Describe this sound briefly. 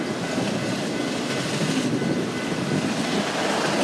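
A long train of autorack cars rolling past at speed.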